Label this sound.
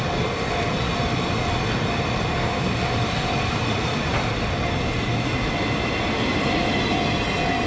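freight train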